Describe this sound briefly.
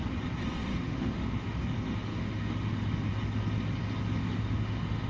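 A machine running steadily with an even low hum.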